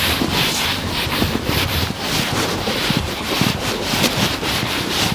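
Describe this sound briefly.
Whiteboard eraser wiping a whiteboard in quick, repeated rubbing strokes.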